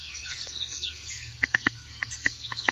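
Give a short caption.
Morning birdsong: many birds chirping and calling at once in a dense chorus.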